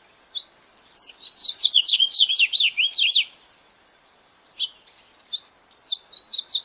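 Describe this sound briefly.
Male house finch singing.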